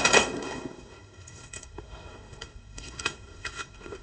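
Folded paper slips rustling against a stainless-steel bowl as a hand stirs through them, dying away within the first second. Then a few faint paper crinkles as a folded slip is opened out.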